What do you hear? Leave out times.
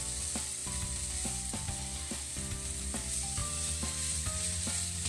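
Cubed chicken and chopped onion sizzling in oil in a frying pan, a steady hiss throughout.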